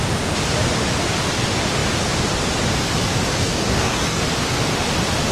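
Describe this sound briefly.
Large waterfall plunging into its pool: a steady, loud rush of falling water.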